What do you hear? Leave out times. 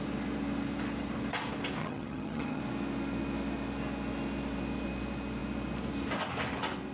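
Excavator's diesel engine running steadily, heard from inside the cab, its hum shifting in pitch a couple of times as the operator works the hydraulics. Occasional knocks and clanks come through.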